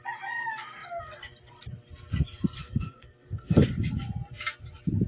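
Philippine hanging parrots give short, very high-pitched squeaky calls, once about one and a half seconds in and again near the end, amid low fluttering and bumping as they move about the cage.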